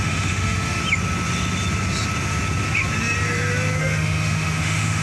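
Steady low engine and road drone heard from inside a moving car, with a faint constant high whine over it.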